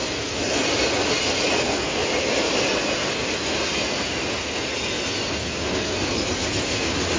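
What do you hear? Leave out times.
Double-stack intermodal container cars of a BNSF freight train rolling past, a steady rumble of steel wheels on rail.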